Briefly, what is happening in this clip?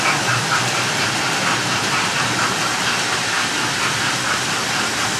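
Model railway trains running: a sound-fitted model steam locomotive's decoder chuffing with a steady beat and hiss, over the running noise of the models on the track.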